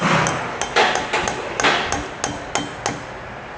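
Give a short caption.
A hammer tapping the arm of an Allen wrench to drive a clamp bolt on a pump's gear ball housing tighter than it will turn by hand. A few duller knocks come first.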